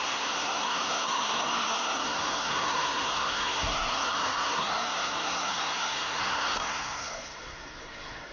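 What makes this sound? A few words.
heat gun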